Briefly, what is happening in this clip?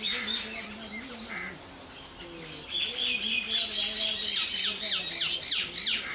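Small songbirds chirping and twittering, with many short overlapping chirps and several runs of rapid trills.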